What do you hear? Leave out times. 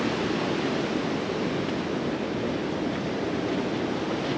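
Steady rushing of whitewater: the Merced River pouring over granite at the top of Nevada Fall.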